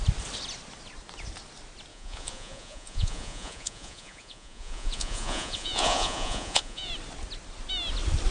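Birds chirping in quick groups of short falling notes, about one group a second, starting just past halfway, over low thumps and rumble at the microphone.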